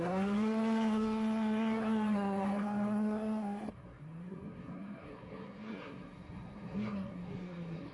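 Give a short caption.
Peugeot 106 rally car engine revving hard, its pitch climbing under acceleration and dropping as the driver lifts and changes gear, several times over as the car drives past.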